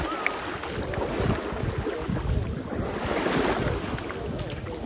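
Wind buffeting the microphone in gusts, over water sloshing and splashing.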